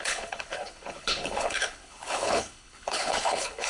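Small screwdriver driving a screw into a plastic alarm clock case: a run of small clicks and creaking scrapes as the screw turns in the plastic, with a few sharper clicks near the end as the case is handled.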